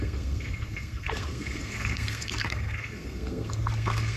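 Canoe paddle strokes in calm water: quiet dips and water dripping off the blade, in a few short clusters.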